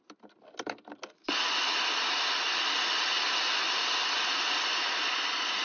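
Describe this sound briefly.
Handheld gas blowtorch hissing steadily as it heats a steel Allen key red-hot so it can be bent. It runs in three long stretches.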